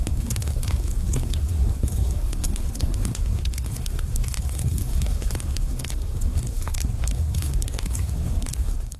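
Wood bonfire burning: a low steady roar with frequent sharp crackles and pops from the burning logs, cutting off suddenly near the end.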